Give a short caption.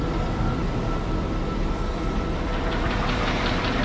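Steady machinery rumble with a constant hum, and four or five brief swells of hissing noise.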